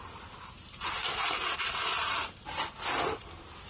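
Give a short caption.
Steel shovels scraping and turning a hand-mixed batch of concrete on the ground.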